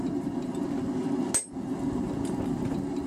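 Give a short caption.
A hand hammer strikes a handled fullering tool held on the hot steel blank on the anvil, driving a groove.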